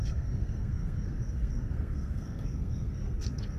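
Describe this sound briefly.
Insects chirring in a fast, even, high-pitched pulse, over a steady low rumble of outdoor background noise.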